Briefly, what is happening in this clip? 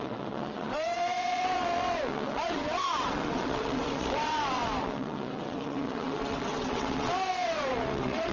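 An SK Modified race car's engine running hard and steady, heard through an in-car camera.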